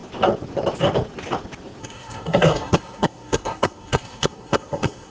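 Computer mouse scroll wheel clicking in a steady rhythm of about three short clicks a second, starting about halfway in. Before that there are softer, irregular muffled taps.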